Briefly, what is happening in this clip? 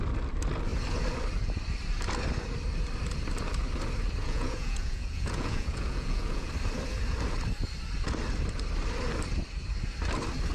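Downhill mountain bike running fast down a rough trail: a continuous rushing noise of tyres and air, with frequent rattles and knocks as the bike goes over the bumps.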